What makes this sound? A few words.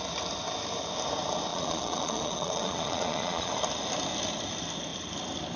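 model train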